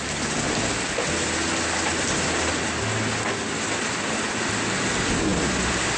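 Steady hiss of workshop background noise with a faint low hum and a few light clicks of handled parts or tools, the sharpest about three and a half seconds in.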